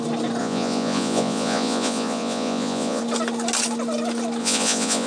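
Light scratching and sharp clicks of hands handling parts on an exposed scooter engine, with a cluster of clicks about three seconds in and several more near the end, over a steady low hum.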